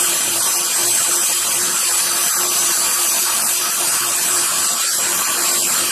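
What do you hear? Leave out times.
Belt sander running with a steel cold chisel held against the abrasive belt, a steady grinding hiss over the motor's hum as the chisel head is dressed.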